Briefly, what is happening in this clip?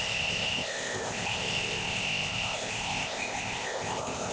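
Gasoline chainsaw running under load, its engine note rising and falling as the chain cuts through a coconut palm log.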